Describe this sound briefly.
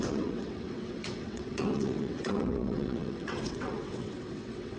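Metal hand tools clinking and knocking against the steel canister and brass fittings of a Westwood F100-10 oil filter, in scattered sharp strikes with handling noise between them, over a steady hum.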